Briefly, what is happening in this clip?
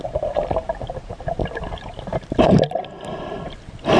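Water gurgling and sloshing around an underwater camera.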